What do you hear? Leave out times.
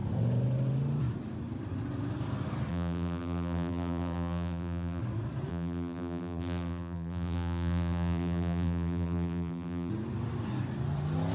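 Dirt modified race cars' engines running hard on a dirt oval.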